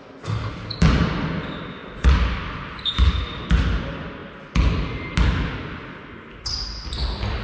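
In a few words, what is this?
basketball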